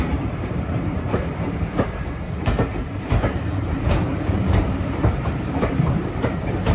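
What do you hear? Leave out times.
Steam-hauled passenger coaches rolling past close by, their wheels clicking rhythmically over the rail joints, the sound fading as the train pulls away.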